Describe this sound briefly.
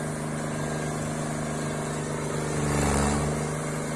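Intimidator stump grinder's engine running steadily.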